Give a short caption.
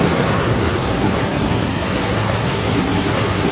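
Class 6 whitewater rapids of the Niagara River rushing, a loud, steady noise of water.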